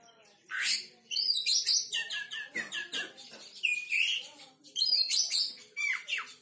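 Oriental magpie-robin singing: after a short pause, about half a second in, a continuous run of quick, varied whistled notes mixed with scratchy chattering phrases.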